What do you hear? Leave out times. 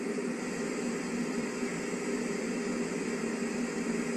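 A loud, steady mechanical drone with a rushing noise over it and no break, like a running machine or engine heard from inside.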